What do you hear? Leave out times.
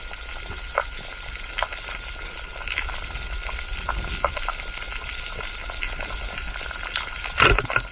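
Underwater crackling of snapping shrimp on a coral reef, a dense steady sizzle of tiny clicks heard through a submerged camera.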